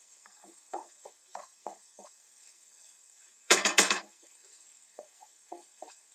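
Wooden spatula stirring diced zucchini with pepper and tomato paste in a nonstick frying pan: a run of short, soft scrapes and taps against the pan, with one much louder scrape lasting about half a second midway through.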